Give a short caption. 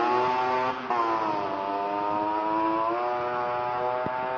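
Racing motorcycle engine accelerating hard through the gears.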